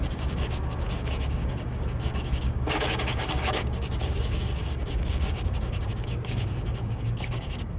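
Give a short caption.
Marker pen drawing on paper: a continuous dense scratching and rubbing.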